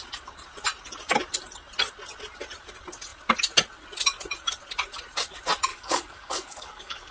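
Close-up eating sounds: chewing and mouth clicks, with chopsticks tapping against a glass rice bowl, as a run of short, irregular clicks.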